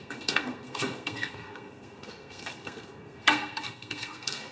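Metal spoon clinking and scraping against an earthenware mortar and a serving bowl as papaya salad is stirred and scooped out. There is a series of sharp clinks; the loudest comes about three and a half seconds in.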